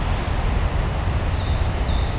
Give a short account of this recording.
wind in trees, forest ambience, river Löcknitz valley, near village Klein Wall. (Sony PCM D50, DPA4060)